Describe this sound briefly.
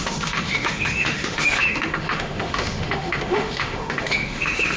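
Chickens calling softly in clusters of short high chirps, with light clicks of beaks pecking at steel water bowls. A low rumble comes and goes a few times.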